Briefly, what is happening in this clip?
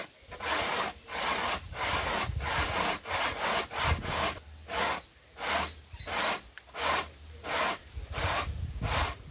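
Dry corn rubbed by hand on a homemade punched-tin grater nailed to a wooden board.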